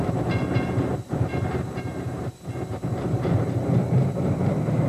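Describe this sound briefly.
Diesel switcher locomotive's engine rumbling steadily as it runs slowly toward a grade crossing, with intermittent higher ringing tones above it.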